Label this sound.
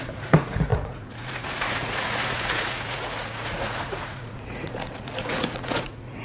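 packing wrap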